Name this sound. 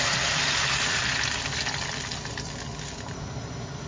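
boiling broth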